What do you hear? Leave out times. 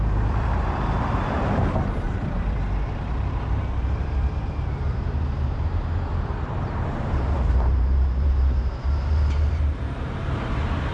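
Steady low rumble of a car driving through city traffic.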